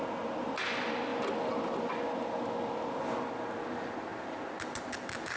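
SMAW (stick) electrode being struck on a steel plate from an AC welding machine, over a steady hum: a few isolated snaps, then a quick run of sharp crackles about a second before the end as the arc catches. This is the test strike showing that current is passing through the electrode and the machine is connected.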